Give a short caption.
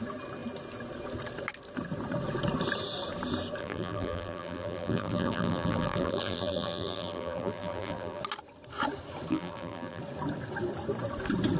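Underwater water noise heard through a submerged camera.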